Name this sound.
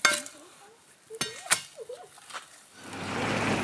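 metal bar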